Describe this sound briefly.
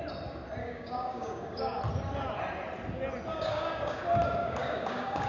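A basketball being dribbled and bounced on a hardwood gym floor, with sneakers squeaking and players and spectators calling out and talking. All of it echoes through the gymnasium.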